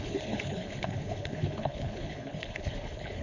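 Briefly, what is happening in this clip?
Scuba diver's exhaled bubbles bubbling out of a regulator, recorded underwater.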